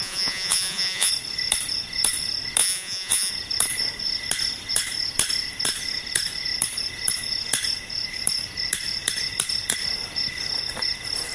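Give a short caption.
Tent stake being hammered into the ground.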